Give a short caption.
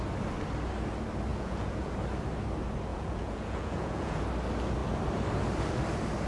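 Steady wash of choppy open sea with wind buffeting the microphone, a constant rushing noise with a deep rumble underneath.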